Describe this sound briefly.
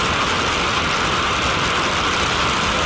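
Turbojet engine of a TMS-65 decontamination vehicle running flat out, its exhaust blasting a jet of water spray and steam: a loud, steady rushing hiss that does not change.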